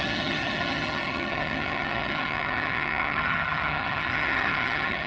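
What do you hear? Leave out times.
Electroputere LDE2100 (060-DA) diesel-electric locomotive approaching under power: a steady engine note topped by a high, multi-toned whistling whine, the whistle this unit is known for.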